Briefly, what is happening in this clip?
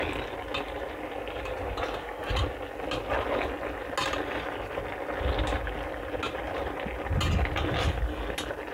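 Metal slotted spatula scraping and clinking against a stainless steel pan as chicken pieces in thick sauce are stirred and turned over, in irregular knocks and scrapes.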